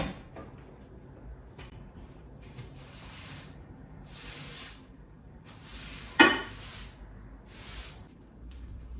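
Furniture being moved about the room: a few small knocks as a wooden dining chair is lifted and set down, then several soft swishing strokes, and a single sharp knock about six seconds in, the loudest sound.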